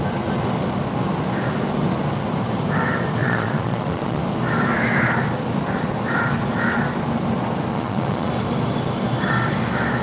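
Bird calls in several short bursts, a few at a time, over a steady background hiss.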